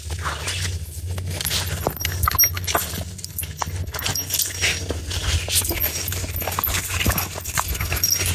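Footsteps and rustling through leafy undergrowth as dogs brush past close by, with scattered small clicks and a few sharper ticks.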